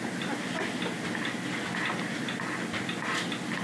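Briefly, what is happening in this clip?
Puppies making faint, irregular small clicking sounds.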